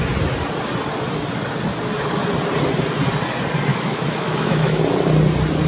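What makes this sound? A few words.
traffic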